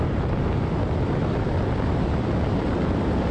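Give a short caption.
Moto Guzzi Griso's V-twin engine running steadily at cruising speed, heard from on the motorcycle, with wind rushing over the microphone.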